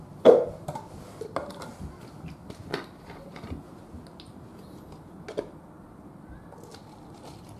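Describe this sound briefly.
Scattered light clicks and taps.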